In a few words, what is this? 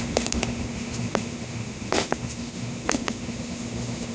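clicks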